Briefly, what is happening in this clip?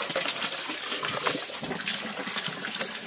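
Water splashing and trickling irregularly as vegetable plants are watered by hand.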